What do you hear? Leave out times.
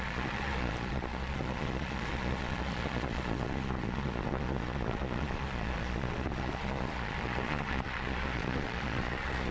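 Steady wind rush buffeting the microphone of a camera mounted on a racing bicycle moving at speed, loud and unbroken.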